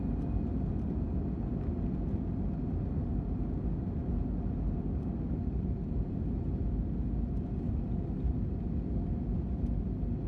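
Airbus A320-200 cabin noise during take-off: a loud, steady rumble of the engines at take-off power and the runway roll, with a faint engine whine over it.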